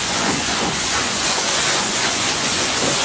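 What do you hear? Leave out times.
Self-serve car-wash high-pressure wand spraying rinse water onto a car's body: a steady, loud hiss of spray.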